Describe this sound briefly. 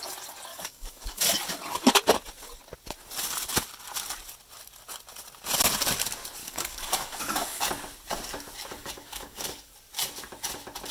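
Hands setting up a drip coffee maker: a paper filter crinkling into the brew basket, with clicks and knocks from the plastic machine and its stainless steel carafe, in scattered bursts.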